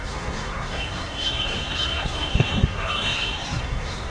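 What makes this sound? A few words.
bird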